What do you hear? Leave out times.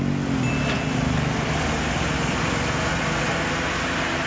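Heavy diesel trucks idling and creeping along in slow traffic, a steady low engine hum.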